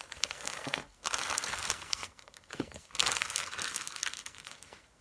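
Plastic packaging crinkling as it is handled, in several bouts about a second long each.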